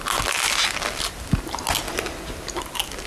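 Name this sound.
chewing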